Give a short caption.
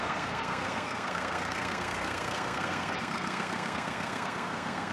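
Engine of a canvas-covered cargo truck running steadily as the truck drives along.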